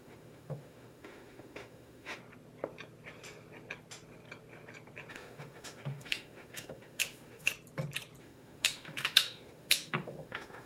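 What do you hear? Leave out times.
A person biting into and chewing a lettuce-and-cucumber sandwich, faint throughout.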